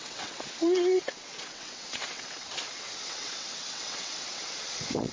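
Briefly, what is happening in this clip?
A hand swishing a stone arrowhead in shallow river water to rinse it.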